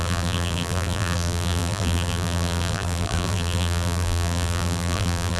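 Lionesses feeding on a buffalo carcass: faint scattered crunching and tearing clicks as they chew the meat and hide, over a steady low hum.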